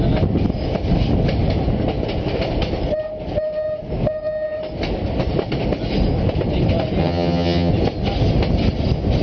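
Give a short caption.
Hershey electric train running along the line, heard from the front cab: a steady rumble with wheel clatter over the rails.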